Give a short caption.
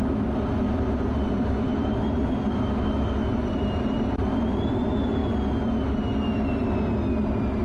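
Steady roar of an F-16 fighter jet's engine and airflow heard inside the cockpit.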